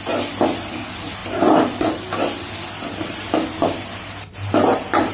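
Metal spatula scraping and stirring chopped onions as they sauté in oil in a metal kadai, in irregular strokes over a steady sizzle. The sound drops out for a moment near the end.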